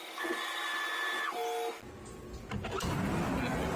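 Tormach 1100MX CNC mill running its program, its motors giving several steady whining tones that start, stop and change pitch in steps as the machine moves. About two seconds in, this gives way to handling noise with a few clicks and knocks.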